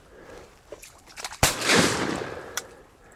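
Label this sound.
shotgun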